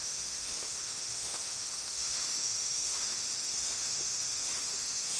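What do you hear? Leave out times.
Steady high-pitched chorus of summer insects.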